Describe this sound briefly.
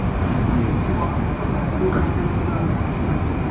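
Steady high chirring of crickets.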